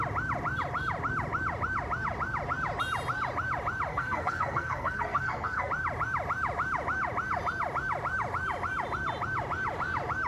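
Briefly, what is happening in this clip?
Fire truck siren on a fast yelp.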